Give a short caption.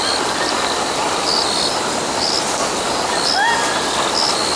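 Autumn insects chirping in an even, steady rhythm over faint outdoor hiss. A few short, rising coo calls from Japanese macaques come at intervals.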